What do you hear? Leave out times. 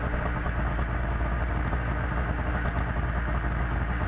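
Yamaha LS2000 jet boat's two-stroke Yamaha GP1200 engines running out of the water on a garden-hose flush.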